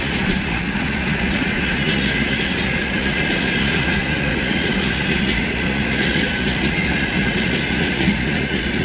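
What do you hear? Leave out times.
Wagons of a long mixed freight train rolling steadily past: hopper cars, gondolas, container flats and tank cars, their steel wheels running over the rails.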